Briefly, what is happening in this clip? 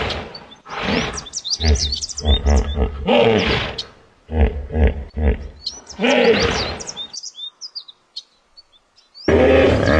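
Hippopotamus calling: three runs of deep, pulsing grunts, each building to a loud honk, with birds chirping in the background.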